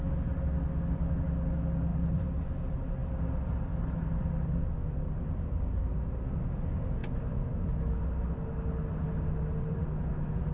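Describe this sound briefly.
Volvo FH 540 truck's 13-litre inline-six diesel and tyres running steadily at highway speed, a low drone with a thin whine that slowly falls in pitch.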